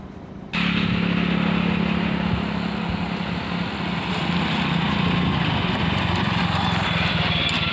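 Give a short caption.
Motorcycle engine running and revving as it pulls away, its pitch sweeping up and down.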